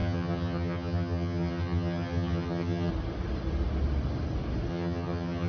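Steady low rumble of an approaching train, with a faint tone coming and going in the background.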